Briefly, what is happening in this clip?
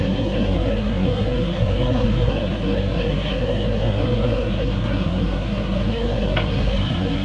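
Kubota tracked excavator's diesel engine running steadily, with a steady whine, while the boom and bucket are worked. A few louder clunks come from the moving machine.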